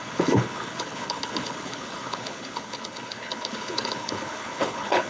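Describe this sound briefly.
A cat's paws and claws patting and scrabbling on a shaggy carpet as it pounces: faint scattered ticks throughout.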